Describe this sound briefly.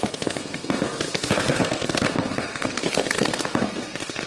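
Paintball markers firing rapid strings of shots. A few scattered shots come first.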